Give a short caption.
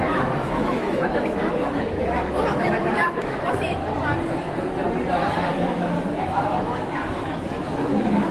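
Many students' voices chattering at once, overlapping, with no single voice standing out.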